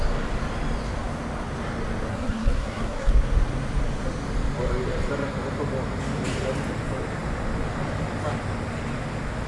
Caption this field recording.
Descripción, Sonido tónico: Balcón bloque 12, Señal sonora: Grabado por Santiago Londoño Y Felipe San Martín